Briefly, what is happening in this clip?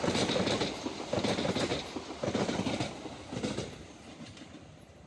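Southern Class 377 electric multiple unit passing at speed.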